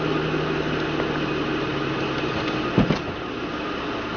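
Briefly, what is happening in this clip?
Electro-hydraulic power soft top of a 2001 Mercedes-Benz CLK320 Cabriolet retracting.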